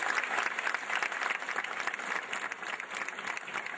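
Crowd applauding, many hands clapping at once, easing off slightly in the second half.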